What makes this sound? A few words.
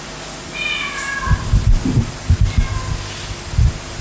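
microphone handling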